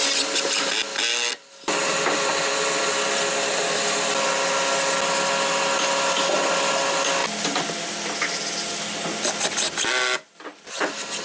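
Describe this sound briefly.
Cordless impact driver driving screws into pine frame joints.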